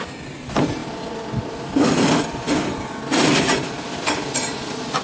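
Daribo fish and meat strip cutter running with a steady motor hum while its blades chop through whole fish, giving a string of irregular knocks and short louder bursts, the loudest about two and three and a half seconds in.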